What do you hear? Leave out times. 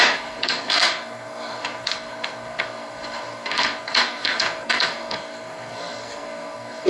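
Sharp, irregular clicks and light knocks from hands working the bolts and hardware along the flange of a fiberglass wing mold.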